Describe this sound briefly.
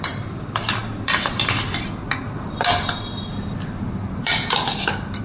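A spoon clinking and scraping against a plate while chopped tomato is spooned onto mashed potato: a scatter of light taps.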